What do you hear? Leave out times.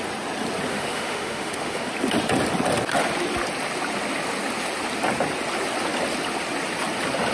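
Stream water running steadily, with a few short, sharp knocks now and then over it.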